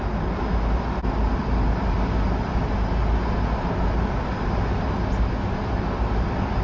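Wind buffeting the camera microphone: a steady low rumble with a continuous rushing hiss over it.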